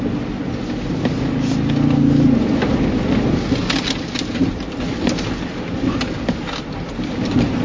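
Ford Bronco First Edition's 2.7-litre twin-turbo V6 revving as the SUV ploughs through a muddy water hole, the engine pitch climbing to a peak about two seconds in. Mud and water then splash and drum against the body and underside in a run of sharp slaps and knocks.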